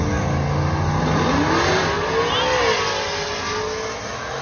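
Drag-racing pickup truck's engine launching down the strip: its pitch climbs steeply about one and a half seconds in, dips just before the three-second mark, then holds steadier and fades a little as the truck pulls away.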